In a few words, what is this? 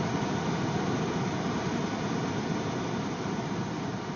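fire truck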